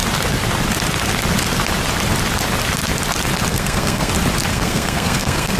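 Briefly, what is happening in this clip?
Steady rain ambience layered with a fireplace, an even hiss broken by many scattered sharp pops and crackles.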